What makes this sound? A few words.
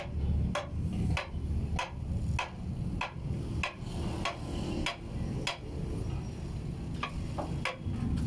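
hammer taps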